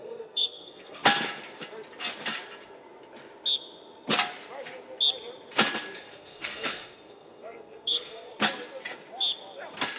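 Football players driving one after another into a padded one-man blocking sled: four sharp pad-on-sled hits a second and a half to three seconds apart, each just after a short high squeak.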